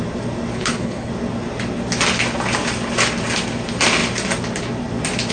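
Plastic snack bag of Huligan Pretzel Crush being handled and crinkled: a scatter of soft crackles that grow busier after about two seconds, over a steady low hum.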